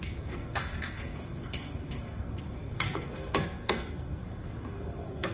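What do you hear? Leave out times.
Scattered clinks and taps of spoons against bowls and plates while pani puris are cracked open and filled.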